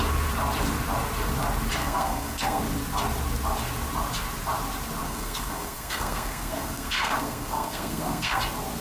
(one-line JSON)
{"title": "Maria Valeria Bridge, Sturovo-Esztergom, Traffic", "latitude": "47.80", "longitude": "18.73", "altitude": "101", "timezone": "GMT+1"}